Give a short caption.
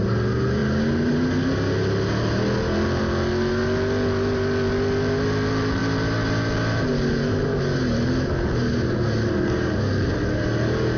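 USRA stock car's V8 engine heard from inside the cockpit at racing speed, pitch climbing as it accelerates and dropping as it lifts.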